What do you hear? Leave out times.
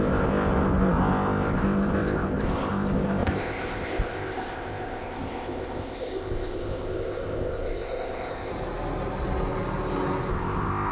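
Police helicopter overhead, its rotor and engine giving a steady drone whose pitch shifts a few times as it circles.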